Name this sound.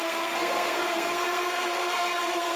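drone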